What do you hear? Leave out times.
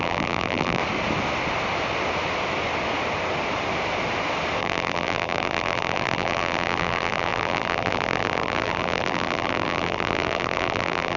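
Floodwater overflowing a dam spillway and cascading down into a rocky gorge: a loud, steady rushing of falling water.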